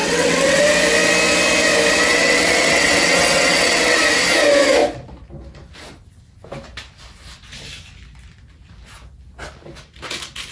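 Handheld power drill driving a self-tapping screw through a barrel's iron hoop into the oak stave. The motor whines steadily for about five seconds, gets briefly louder as the screw seats, then stops. Light handling clicks and knocks follow.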